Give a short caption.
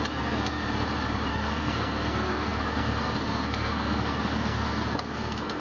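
Diesel engine of a tracked impact crusher running steadily.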